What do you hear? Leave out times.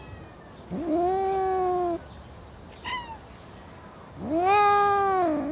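Angry cats yowling at each other.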